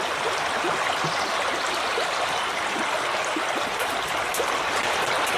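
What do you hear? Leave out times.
River water flowing, a steady rushing sound.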